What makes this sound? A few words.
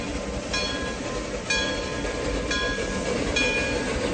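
steam locomotive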